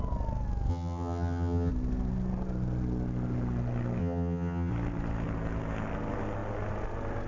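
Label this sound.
siren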